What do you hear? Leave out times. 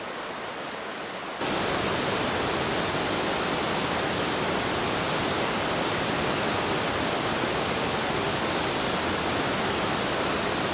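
Steady rush of a tall cascading waterfall.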